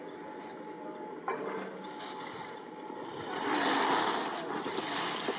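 Skis carving and scraping across firm snow as a slalom skier passes close by: a hissing swell that builds about three seconds in and eases as the skier moves away.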